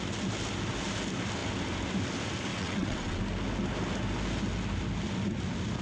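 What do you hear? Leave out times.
Heavy rain pelting the windshield and roof of a Daihatsu Gran Max van, heard from inside the cabin as a dense, even hiss, with the low steady hum of the engine underneath while driving.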